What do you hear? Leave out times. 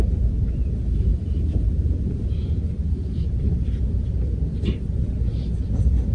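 Steady low rumble, with scattered small clicks and knocks of things being handled.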